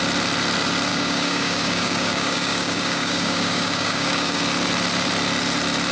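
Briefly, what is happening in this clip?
Electric sewing machine running steadily, stitching hand-guided embroidery into cap fabric, its motor humming without pause.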